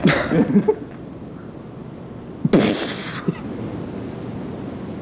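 A firework going off with one sharp bang about halfway through, followed by a brief hiss. A shorter burst of noise comes right at the start.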